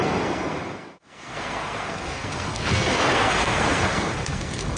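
Ocean waves washing on a shore. The surf fades out to a brief moment of silence under one and a half seconds in, comes back, and a wave surges in about halfway through. A single sharp click comes shortly before the end.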